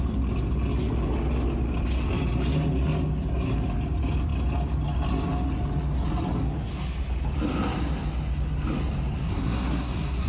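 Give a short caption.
Loud V8 muscle-car engine running at low revs with a deep, steady exhaust note as the car drives away.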